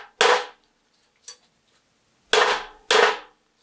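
Ball-peen hammer striking a steel punch on a steel bench block, working the knife's metal guard: four sharp metallic blows, each with a short ring. Two come right at the start, then a faint click, then two more near the end.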